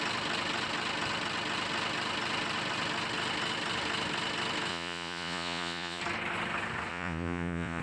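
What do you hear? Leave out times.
Diesel truck engine idling steadily up close.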